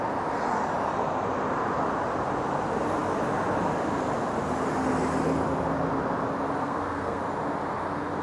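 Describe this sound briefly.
Continuous traffic noise from a busy multi-lane road: a steady wash of tyres and engines.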